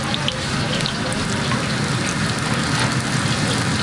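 A bolani, a stuffed flatbread, deep-frying in a wide pan of hot oil: steady sizzling with many small scattered crackles, over a low steady rumble.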